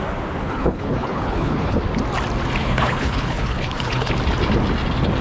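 Strong wind buffeting the microphone over moving shallow sea water, with small splashes and sloshing around the wader and the detecting scoop.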